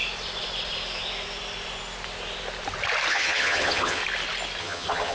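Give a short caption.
Songbirds singing short repeated chirping phrases.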